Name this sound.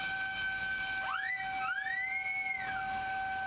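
siren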